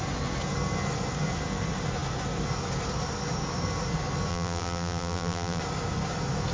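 Steady low hum with a faint even hiss over it, with no distinct strokes or knocks.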